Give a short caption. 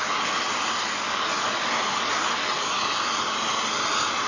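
Vacuum cleaner running steadily with a dusting-brush nozzle sucking dust and hair off the parts of a vacuum motor's fan assembly. The rushing airflow shifts in tone now and then as the nozzle moves over the parts.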